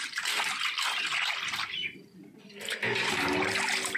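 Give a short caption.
Water pouring and splashing as small fish are rinsed by hand in a steel plate, with water poured over them from a small steel pot.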